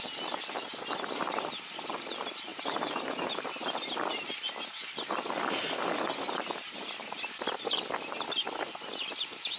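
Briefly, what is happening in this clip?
Outdoor bush ambience: small birds chirping over a steady high-pitched whine.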